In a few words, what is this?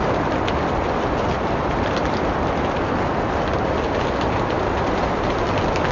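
rain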